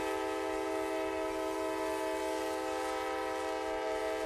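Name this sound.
freight train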